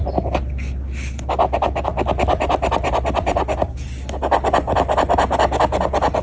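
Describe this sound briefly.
A coin scratching the coating off the bonus spots of a scratch-off lottery ticket: four runs of quick, rapid strokes, one per spot, with short pauses between them.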